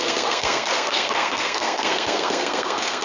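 A group of people clapping their hands, a dense patter of claps that starts suddenly and keeps on steadily.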